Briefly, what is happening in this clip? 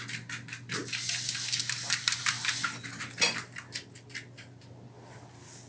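A small dog's claws clicking on a vinyl floor as it trots about, rapid and irregular.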